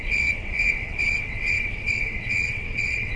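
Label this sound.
cricket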